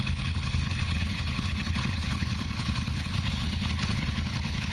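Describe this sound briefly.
Ducati motorcycles' V-twin engines idling steadily.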